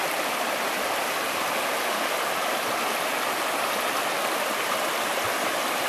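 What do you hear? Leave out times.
Shallow river riffle: water running steadily over a stony bed, an even rushing sound.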